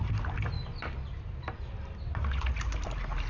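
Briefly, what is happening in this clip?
A spatula stirring thick, wet batter of mashed purple yam in a stainless steel pot: a steady sloshing and squelching with small clicks against the pot, pausing briefly a few times.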